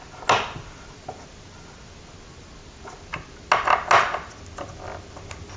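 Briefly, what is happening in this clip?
Sharp clicks and taps of an orange Torx screwdriver on the metal retention-frame screws of an sWRX8 Threadripper Pro socket as they are turned.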